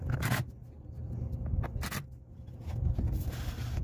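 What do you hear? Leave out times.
Scattered knocks and scrapes of a metal cover cap being set and pressed onto an aluminium frame base on a trailer's side, over a low, steady rumble.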